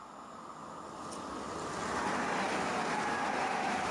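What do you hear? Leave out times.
A train passing close by.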